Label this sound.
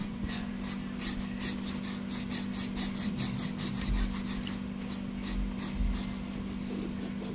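marker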